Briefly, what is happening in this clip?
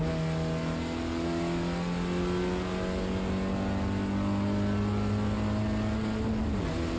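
Spec Miata's four-cylinder engine heard from inside the cockpit under hard acceleration.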